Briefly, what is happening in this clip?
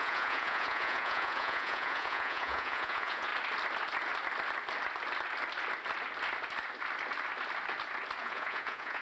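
Audience applauding.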